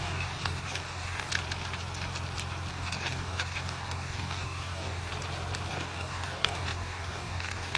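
A fully involved house fire crackling, with frequent sharp, irregular pops and snaps of burning wood over a steady low rumble.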